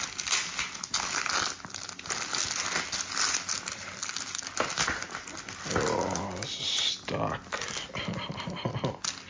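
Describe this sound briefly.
Thin plastic mailer bag and clear plastic sleeve crinkling and rustling in irregular bursts as a parcel is unwrapped and a folded shirt is slid out.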